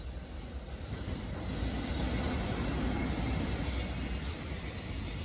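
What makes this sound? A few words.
freight train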